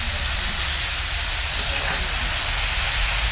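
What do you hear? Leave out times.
Chopped banana flower sizzling in hot oil in a steel kadhai.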